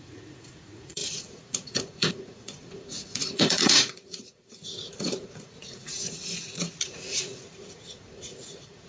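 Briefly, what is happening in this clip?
Small clicks, rubs and scrapes of hands handling the plastic housing, wires and spade connectors of a Bosch GWS 7-125 angle grinder's switch and brush holder.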